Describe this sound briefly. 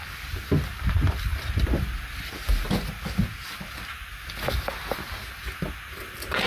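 Footsteps and camera handling noise from someone walking with the camera: irregular light knocks and low thumps over a steady hiss.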